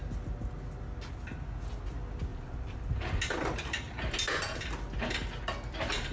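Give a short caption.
Scattered metallic clanks and clinks as the engine and shop hoist are worked to pull the engine out of the car, over a steady low rumble.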